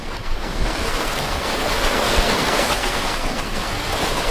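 A 4x4 vehicle's engine running low under a loud rushing noise that swells about two seconds in and eases off again.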